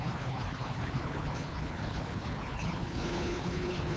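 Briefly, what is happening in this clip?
Airbus A320 jet engines running at idle as the airliner taxis, a steady hum and rush.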